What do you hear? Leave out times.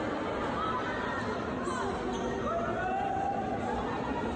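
Indistinct chatter and shouted calls echoing in a large sports hall.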